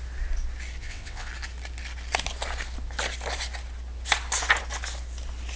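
Pages of a picture book being handled and turned: a run of scattered paper rustles and soft crackles, over a low steady hum.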